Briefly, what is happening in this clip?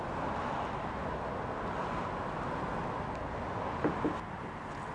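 Pliers drawing the tail of a plastic push-in expanding clip, with a couple of small clicks.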